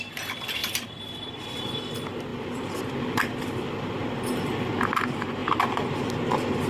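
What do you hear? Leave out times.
Small plastic toy cooking pot and lid being handled: a few light, sharp plastic clicks and taps as the lid is fitted.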